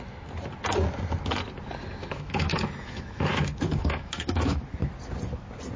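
A run of sharp clicks, knocks and rattles as the RV's outside gas supply is turned on by hand. The loudest clatter comes about three to four and a half seconds in.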